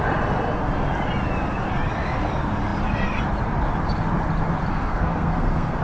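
Red-tailed hawk giving a faint, falling scream about one and a half to two and a half seconds in, the alarm call of a hawk defending its nest. A steady low rumble of wind on the microphone runs under it and is the loudest sound.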